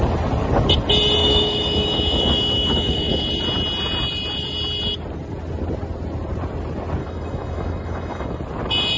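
A motorcycle horn sounds one long steady blast of about four seconds starting about half a second in, then a short toot near the end. Beneath it runs the rumble of the Yamaha R15 V3's 155 cc single-cylinder engine cruising, with wind noise.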